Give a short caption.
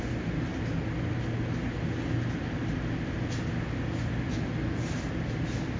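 Commuter train running along the line, heard from on board: a steady low rumble of the train in motion, with short higher clicks and hisses now and then.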